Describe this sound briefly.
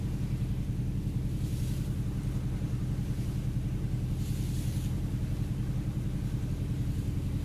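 A fishing vessel's engine running steadily under way: an even, deep drone with no change in speed, with a few faint swishes of higher noise over it.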